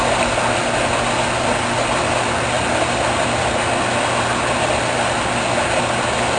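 Steady, even background noise with a faint low hum underneath. No bird calls stand out.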